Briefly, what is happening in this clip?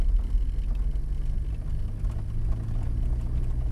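Classic Mini's four-cylinder A-series engine under way, heard from inside the cabin, exhausting through a Ferrari silencer; the engine note climbs slowly and steadily.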